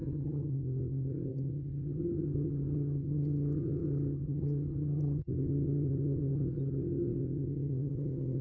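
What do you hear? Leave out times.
Kawasaki KLX110 pit bike's single-cylinder four-stroke engine running under way, its pitch rising and falling with the throttle.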